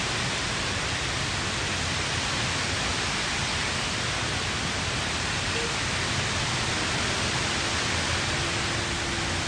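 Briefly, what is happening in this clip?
Steady rush of water from a wide man-made waterfall cascading down a stone face.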